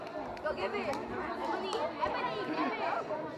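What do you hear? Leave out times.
Many people talking over one another in a school gymnasium.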